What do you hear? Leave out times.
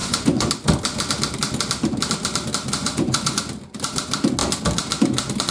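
1929 Continental Standard manual typewriter being typed on.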